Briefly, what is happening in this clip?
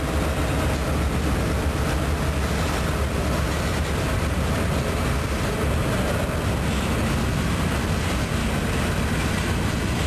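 Diesel freight locomotives pulling a train through a grade crossing.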